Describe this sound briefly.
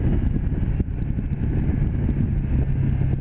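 Can-Am Commander 1000 side-by-side's V-twin engine running steadily under load on a dirt trail, heard from the driver's seat. The engine note shifts up and down a few times as the throttle changes.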